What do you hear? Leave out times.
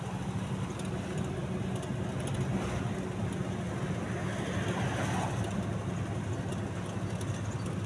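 A vehicle's engine running steadily under way, with road and wind noise heard from on board.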